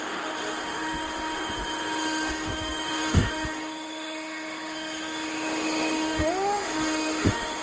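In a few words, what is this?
vacuum cleaner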